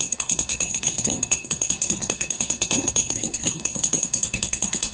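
Metal spoon briskly stirring a vinaigrette-style mustard dressing in a small glass bowl, clinking against the glass in a rapid, even rhythm of several clicks a second over a faint high ring.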